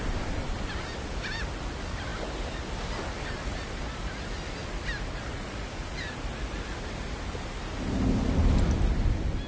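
Steady rushing noise of water with a few faint, short chirps; a deeper rumble swells up about seven and a half seconds in.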